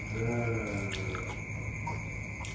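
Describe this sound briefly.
Close-up biting and chewing of a boiled chicken foot, heard as scattered small wet clicks and smacks.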